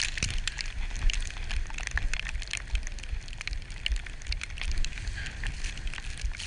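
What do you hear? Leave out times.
Skis running through powder snow: a steady hiss with many small crackles, with low wind rumble on the camera's microphone.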